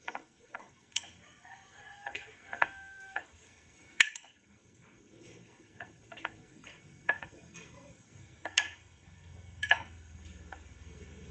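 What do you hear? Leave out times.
A metal spoon tossing sliced vegetables in a glass baking dish, clicking and knocking against the glass again and again.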